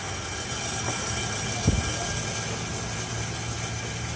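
Propane chile roaster running with Big Jim chiles tumbling in its motor-driven mesh drum: a steady hum with a hiss over it, and one sharp knock about one and a half seconds in.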